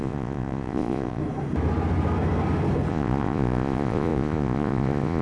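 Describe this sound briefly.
Diesel railcar running, heard from inside behind the cab, with wheels clicking over rail joints.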